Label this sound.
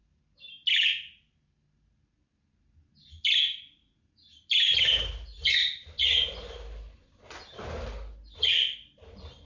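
budgerigar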